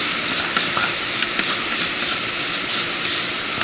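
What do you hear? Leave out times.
Pencil scratching across paper in quick, short back-and-forth strokes, sketching in grass.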